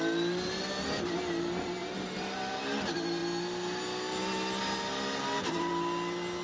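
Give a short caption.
Porsche 911 GT3 Cup race car's flat-six engine heard from inside the cockpit at racing speed.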